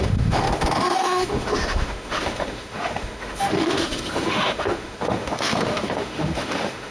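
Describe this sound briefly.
Small rowboat being boarded and rowed away from a dock: irregular knocks and creaks from the hull and oars.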